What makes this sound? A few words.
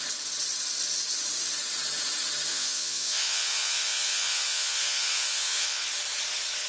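grinder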